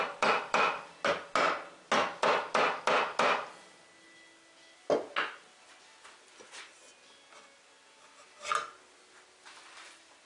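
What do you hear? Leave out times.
Quick mallet taps on a barreled rifle action sitting in a partly inletted walnut stock.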